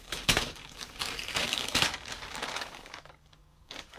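Wrapping paper being torn off a large present: several rough ripping and crinkling bursts, the sharpest about half a second and two seconds in, then a short lull and another rip near the end.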